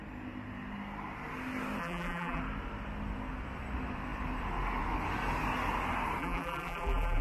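Street traffic: a car drives past, its tyres hissing on the wet road and its engine rumble building to a peak near the end.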